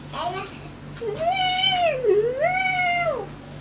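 A child imitating a cat: two long meows, each rising and then falling in pitch.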